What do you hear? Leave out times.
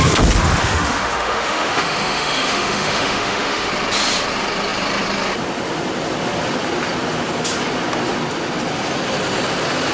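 Single-decker city bus at a bus stop: a short falling squeal.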